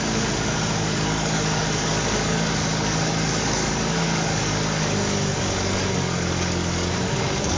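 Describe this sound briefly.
Skid-steer loader's engine running hard as heard from the cab, its pitch stepping up and down as the machine drives and works.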